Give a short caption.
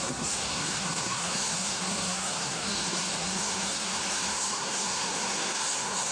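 Bombardier Global Express business jet's two rear-mounted Rolls-Royce BR710 turbofans running at low taxi power: a steady jet whine and rush.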